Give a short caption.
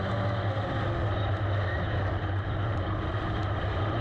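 Dirt-track race car's engine running hard at racing speed, heard from inside the cockpit, its pitch rising and falling with the throttle.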